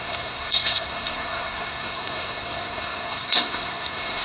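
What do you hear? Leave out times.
Chicken legs simmering in sauce in a metal wok, bubbling and crackling softly, with scattered sharp clinks of a metal ladle against the pan.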